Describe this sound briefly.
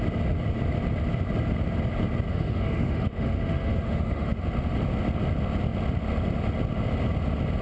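Harley-Davidson V-twin motorcycle running steadily at cruising speed, with road and wind noise over the camera.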